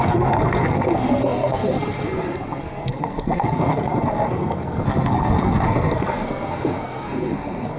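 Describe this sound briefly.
Scuba diver breathing through a regulator underwater.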